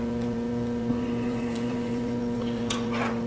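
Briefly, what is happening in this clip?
Steady electrical mains hum made of several tones, with a few faint clicks of small metal parts being handled on a steel plate as a return spring is fitted into a throttle linkage plate.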